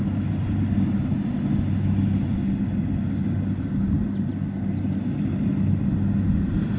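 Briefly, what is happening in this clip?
Kubota DC70 combine harvesters running while harvesting rice.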